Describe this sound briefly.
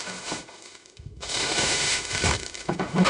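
Plastic bag crinkling and rustling as it is pulled off a square metal baking pan.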